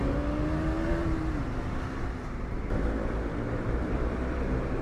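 Motorcycle engines at riding speed, among them a KTM Duke 390 with a modified exhaust, under heavy wind noise on the helmet microphone. An engine note climbs and drops off about one and a half seconds in, then comes up again more faintly later.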